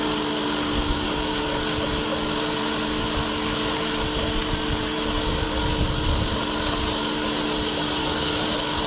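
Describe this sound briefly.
Pressure washer running steadily, with the pump's hum under the hiss of its water jet blasting concrete through a round surface-cleaner head.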